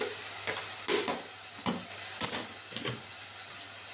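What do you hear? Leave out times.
Plastic food container being opened and handled: a scatter of light clicks and knocks from the lid and container.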